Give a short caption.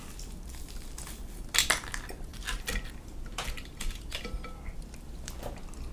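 Close-miked eating sounds: crispy fried chicken breading crackling as it is pulled apart by hand, bitten and chewed.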